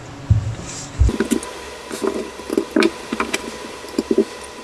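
Light clicks and taps from handling a folding knife's small screws and parts and a Torx screwdriver, with a few dull bumps in the first second and a sharper click about three seconds in.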